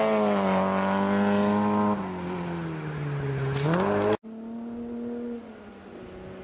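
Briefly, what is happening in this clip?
Rally car engines at high revs on a gravel special stage, pitch dropping and climbing again and again through braking and gear changes as they pass.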